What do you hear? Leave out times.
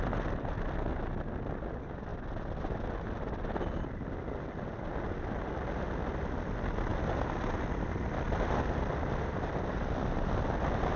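Steady rush of wind buffeting a camera riding on a large radio-controlled model airplane, mixed with the plane's engine running, heard on board in flight as it descends toward a touch-and-go.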